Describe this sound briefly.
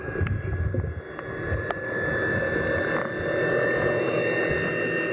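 Underwater sound of a motorboat's engine and propeller: a steady whine slowly rising in pitch over rumbling, churning water noise, with a few sharp clicks.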